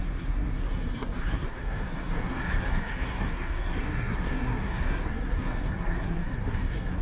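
Steady low rumble of wind and tyre noise from a bicycle riding along a paved city bike lane, with road traffic alongside. A faint hiss pulses about once a second.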